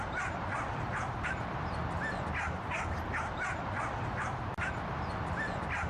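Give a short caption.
Steady background noise.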